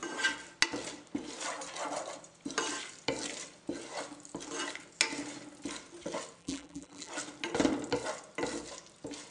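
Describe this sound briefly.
A wooden spatula stirring and scraping in a non-stick saucepan while mustard seeds, urad dal and curry leaves sizzle in hot coconut oil. Irregular scrapes and a few sharp pops run through the frying hiss as the mustard seeds start to splutter.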